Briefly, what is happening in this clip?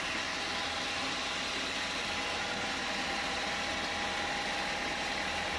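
Vertical band sawmill running steadily while its blade saws a small-leaf acacia log on the carriage: an even machine noise with a faint high tone running through it.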